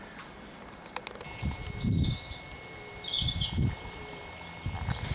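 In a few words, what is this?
birds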